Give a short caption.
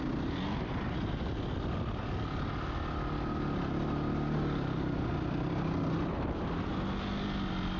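Honda ATV engine running under a rider on sand dunes, its pitch rising and falling with the throttle.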